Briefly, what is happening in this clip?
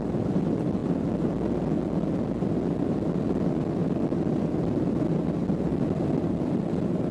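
Boeing 737-800 cabin noise while taxiing: the CFM56-7B engines running at taxi power, heard from inside the cabin over the wing as a steady low drone with no change in level.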